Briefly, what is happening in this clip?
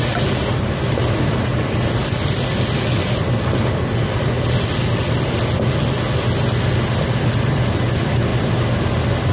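Mushrooms, spinach, bell peppers and onions sizzling steadily in a skillet, cooking in their own moisture without added water, stirred at times with a wooden spoon. A few sharp clicks stand out now and then.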